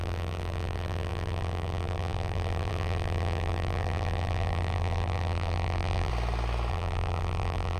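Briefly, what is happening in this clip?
John Deere tractor diesel engine running steadily under load while pulling a tine cultivator through ploughed soil.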